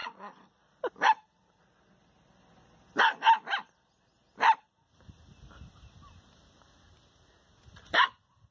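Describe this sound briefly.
A dog barking in short, sharp barks, some single and some in quick runs of two to four, with pauses between.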